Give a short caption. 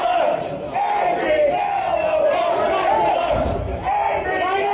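Crowd of spectators shouting and yelling, many voices calling out over one another at a boxing match.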